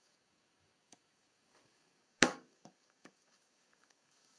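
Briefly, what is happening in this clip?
A mallet strikes a multi-prong leather stitching chisel, punching stitching holes through a leather strip on a rubber pad.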